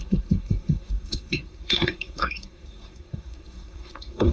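A paintbrush being swished and knocked against the inside of a small glass water jar while rinsing: a quick run of low knocks, about five a second, then a few scattered clicks and one sharper knock near the end.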